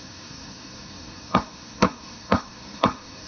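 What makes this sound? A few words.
sawing and knocking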